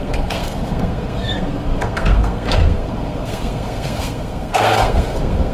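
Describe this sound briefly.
A room door being unlocked, opened and shut, with several sharp knocks and thumps of someone coming in and moving about, over a steady low room hum.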